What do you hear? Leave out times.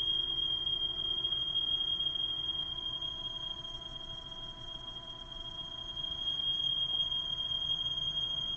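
Nanoperm transformer cores of a Royer-oscillator (Joule thief) LED driver giving off a steady high-pitched whine, the circuit under load at 14 volts input and about 2 amps into a 50-watt LED.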